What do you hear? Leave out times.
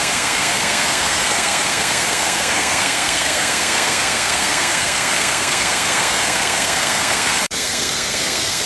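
Steady rush of water pouring over a low dam's spillway.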